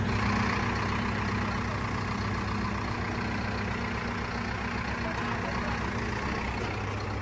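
Backhoe loader's diesel engine idling steadily at close range, a low, even hum.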